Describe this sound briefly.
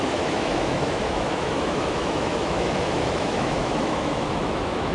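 Steady rush of water pouring down a waterfall's cascade.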